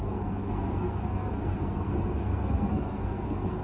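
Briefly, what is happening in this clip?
Croydon tram in motion, heard from inside the car: a steady running rumble of wheels on rail with a low, even hum.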